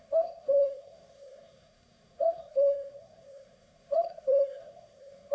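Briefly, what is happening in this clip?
Common cuckoo calling its two-note "cu-coo".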